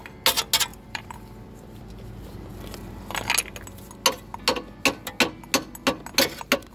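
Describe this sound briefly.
Metal clicking and tapping of hand tools on a Mercedes-Benz C180 W203's front suspension as the lower control arm is refitted.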